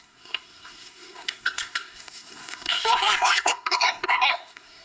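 A baby laughing: a few short squeaks, then a run of high-pitched giggles about halfway through, ending in a quick pulsed giggle.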